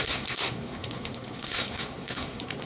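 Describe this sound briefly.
Foil wrappers of Optic basketball card packs crinkling and being torn open in irregular bursts.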